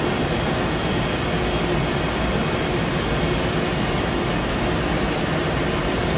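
Steady hum of running machine-shop equipment with a faint steady whine. Near the end a sudden loud hiss cuts in.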